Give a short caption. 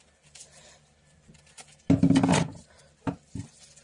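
Kitchen knife cutting into a small pumpkin: scattered clicks and scrapes.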